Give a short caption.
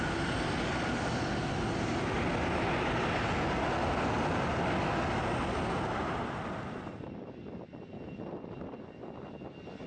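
Airbus A320 jet engines running loud, a dense roar with several slow whining tones gliding in pitch, growing gradually louder over most of the stretch.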